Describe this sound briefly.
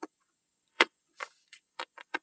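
Sharp clicks and taps of a freshly caught small fish being handled and unhooked by hand, with fingers working the hook and line.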